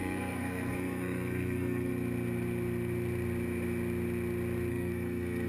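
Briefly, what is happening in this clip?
Pusher engine and propeller of a Polaris flying inflatable boat in flight, running loud and steady.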